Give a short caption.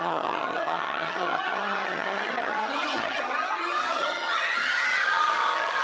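Packed crowd cheering and shouting, many voices overlapping.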